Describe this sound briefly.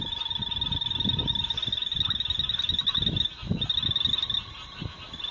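Night chorus of frogs: a continuous high-pitched pulsing trill.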